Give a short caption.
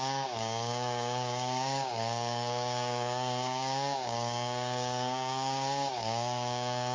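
Chainsaw cutting trembesi (rain tree) wood at high revs.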